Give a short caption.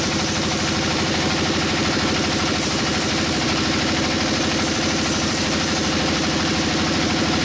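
Sawmill band saw running and ripping lengthwise through a teak log: a steady machine drone with the blade's constant rasp through the wood.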